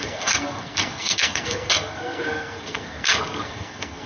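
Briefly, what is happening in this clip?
Footsteps on a concrete path.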